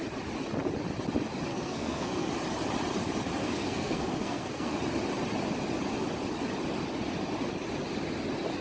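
Heavy storm surf: large waves breaking and crashing over a seawall, a continuous rushing roar of water with a sharper surge near the end.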